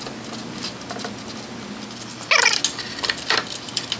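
A short squeal falling quickly in pitch about halfway through, then a few light metallic clicks as a socket on a long extension is fitted to a nut on the exhaust manifold.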